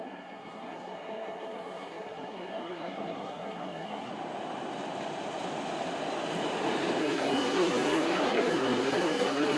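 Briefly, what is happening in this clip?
Waldenburgerbahn narrow-gauge electric railcar running along the platform close by.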